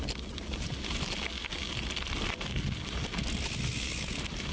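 Wind buffeting the microphone, with a steady low rumble underneath and a few light clicks.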